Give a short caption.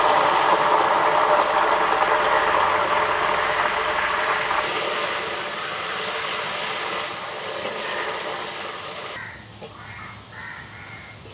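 Jackfruit bulbs deep-frying in hot oil in an iron pan, sizzling hard after a spoonful of turmeric water goes in.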